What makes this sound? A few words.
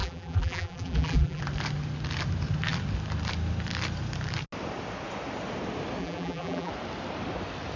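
footsteps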